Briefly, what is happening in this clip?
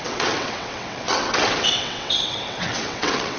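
Squash rally: a squash ball smacking off rackets and the court walls in repeated sharp hits, with sneakers squeaking in short high chirps on the wooden floor. There are two brief lulls between rallies.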